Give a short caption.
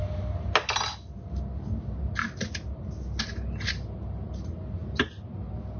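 Utensils clinking and tapping against the stainless-steel bowl of a countertop cooking machine: a metal measuring spoon knocked on the bowl.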